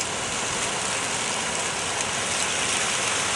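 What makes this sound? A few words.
ambient noise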